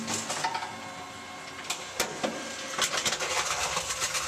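Tomra T-53 reverse vending machine running as it takes in a bottle, with a few sharp knocks, then rapid clattering from about three seconds in.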